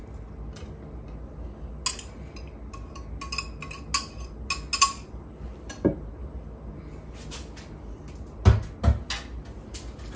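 Metal clinks and scrapes as condensed soup is emptied from cans into chicken broth in a ceramic baking dish and worked in with a wire whisk. There is a quick run of light ringing clinks, then two dull knocks about eight and a half seconds in, and a soft scraping near the end.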